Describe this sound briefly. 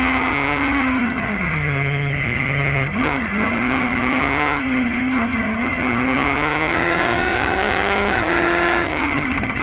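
Formula SAE race car engine heard from onboard, its pitch constantly climbing and falling as the car accelerates out of and slows into the cone-marked corners.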